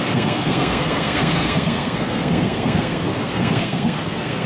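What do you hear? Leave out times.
Container flatcars of a JR Freight container train rolling through a station: a steady rumble and clatter of wheels on rail.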